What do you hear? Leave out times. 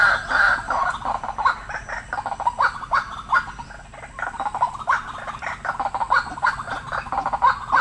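White-breasted waterhen calling.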